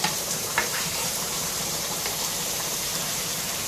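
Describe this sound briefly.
A plastic spoon scraping and knocking as parboiled basmati rice is layered over chicken curry in a large aluminium pot for biryani, with a steady sizzle from the cooking pot underneath. Light scrapes are scattered throughout.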